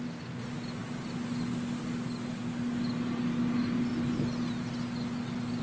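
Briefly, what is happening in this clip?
John Deere S550 combine harvesters running steadily while harvesting wheat.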